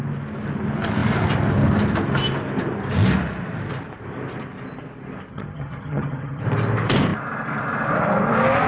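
Steady low hum of an old film soundtrack with faint muffled background sounds, and one sharp knock about six and a half seconds in.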